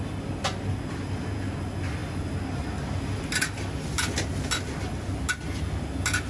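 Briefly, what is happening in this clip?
Steady low roar of a wok burner under a lidded wok of Hokkien mee.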